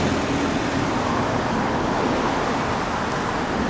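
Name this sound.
motorcycle engine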